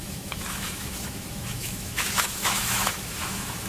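Handling noise as suture is pulled and knotted with a needle holder: a faint click about half a second in and a cluster of rustling scrapes from about two to three seconds in, over a steady low hum.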